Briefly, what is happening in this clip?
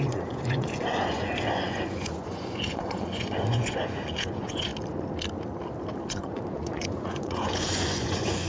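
Crispy battered fried chicken being bitten and chewed.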